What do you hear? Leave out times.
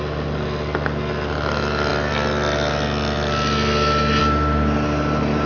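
Table saw running with a 5/16-inch-wide dado blade stack, cutting a groove along a wooden frame piece in two passes, with a rough cutting noise over the steady motor hum and blade whine.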